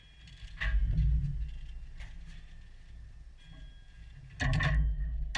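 Wind rumbling on the microphone, with a knock about half a second in and two louder, sharp knocks about a second apart near the end.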